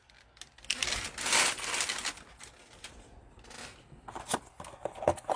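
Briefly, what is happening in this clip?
Plastic wrapper being torn and crinkled off a cardboard trading-card hanger box.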